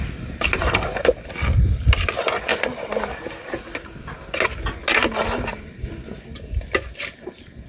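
Cookware and utensils knocking and clinking irregularly, about a dozen sharp strikes, the loudest about four and a half seconds in.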